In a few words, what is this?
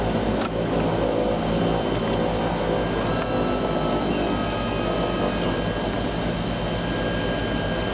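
turboprop engine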